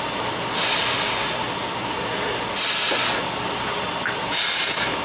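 A person breathing audibly through the nose close to the microphone: three soft rushes of breath, each about half a second long, every second and a half to two seconds, with a small click in between.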